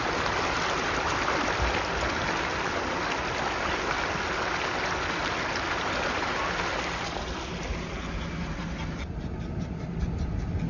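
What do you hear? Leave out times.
Flood water rushing and splashing around a Jeep's wheels as it wades slowly through a flooded road, a steady wash of water noise.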